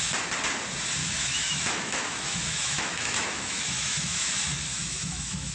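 Carretilles, hand-held firework fountains mounted on devils' forks, hissing steadily as they spray sparks, with a few sharp cracks mixed in.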